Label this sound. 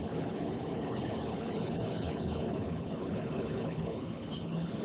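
machinery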